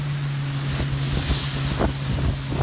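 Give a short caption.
Motorboat engine running at a steady pitch while the boat moves through a channel, with heavy wind buffeting on the phone's microphone.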